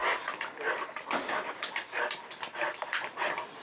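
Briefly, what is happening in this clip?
A Rottweiler and a black Chinese pug playing rough with a person: a busy, continuous run of short scuffling and snuffling sounds.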